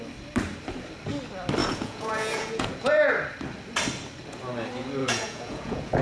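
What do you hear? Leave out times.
A run of separate thuds and knocks as feet land on the padded and wooden obstacle boxes, mixed with voices calling out.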